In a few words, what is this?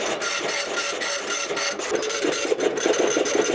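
dot matrix printer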